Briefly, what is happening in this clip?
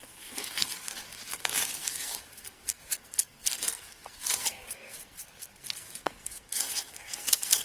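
Gloved hands rustling and tearing through moss, pine needles and low shrubs while picking chanterelle mushrooms, in irregular bursts, with a few small sharp clicks.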